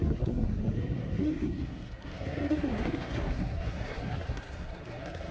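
Kaabo Mantis 10 Pro dual-motor electric scooter riding over rough grass and dirt, with ride rumble and wind buffeting on the microphone and a faint wavering tone over it.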